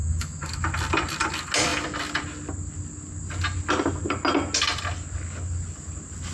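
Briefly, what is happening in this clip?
Scattered metallic clanks and clicks from handling the axle and hub of a wooden pipe reel holding a coil of black poly water line, with several sharp knocks among lighter taps.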